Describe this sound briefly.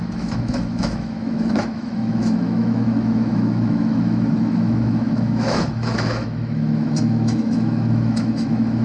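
Steel clanking and clicking on a steel welding table as a bar and tools are handled and set down, a dozen or so sharp clanks.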